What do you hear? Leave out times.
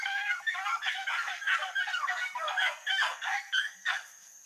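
A pack of beagles baying on a rabbit's scent, many overlapping short chop barks coming in two long bursts with a short break between.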